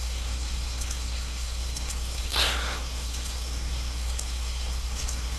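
Computer mouse button clicked about once a second, each click a quick press-and-release pair, as keys are pressed on an on-screen calculator emulator. A short breath about two seconds in, over a low steady hum.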